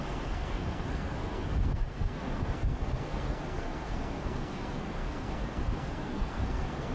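Wind buffeting the microphone: a steady low rumble with stronger gusts about one and a half and two and a half seconds in.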